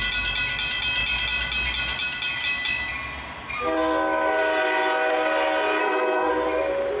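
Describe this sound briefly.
Railroad train rumbling.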